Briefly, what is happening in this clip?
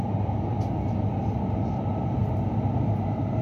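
Hokuriku Shinkansen train (E7/W7 series) running at speed, heard from inside the passenger car: a steady rumble and hum, with faint whining tones that slowly drift in pitch and a few light clicks.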